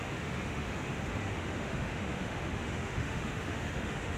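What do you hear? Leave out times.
Steady rushing of flood-swollen, muddy river water.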